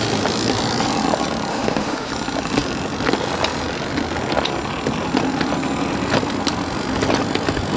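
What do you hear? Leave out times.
Full-size steam train rolling past.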